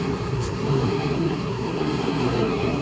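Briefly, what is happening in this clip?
Diesel engine of a Hino FM truck loaded with marble pulling slowly over a rough mountain track, its pitch rising and falling with the throttle.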